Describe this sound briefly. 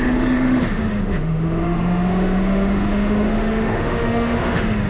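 Big-turbo 1.4-litre turbocharged four-cylinder of a Chevy Sonic pulling under hard acceleration.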